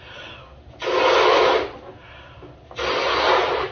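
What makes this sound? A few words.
balloon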